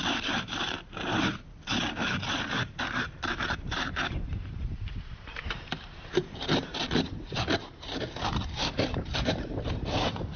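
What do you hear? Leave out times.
An ice scraper scraping a glaze of freezing-rain ice off a car windshield in quick, repeated strokes.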